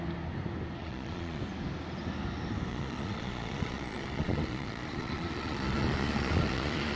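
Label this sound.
truck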